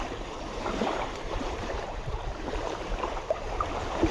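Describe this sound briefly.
Wind gusting on the microphone, with small wind-driven waves lapping at the lake's edge.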